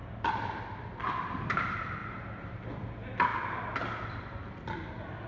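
Pickleball paddles striking a hollow plastic ball in a rally: about six sharp pops, irregularly spaced, the loudest a little past halfway, each ringing briefly in the echo of a large sports hall.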